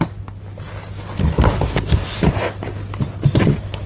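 Handling noise around a toy travel cot and its bedding: a single click, then a run of irregular soft knocks and thumps between about one and three and a half seconds in.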